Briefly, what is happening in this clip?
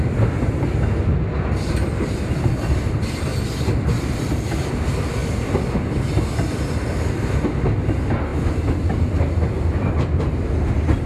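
Container wagons of a long freight train rolling steadily past, their steel wheels running on the rails.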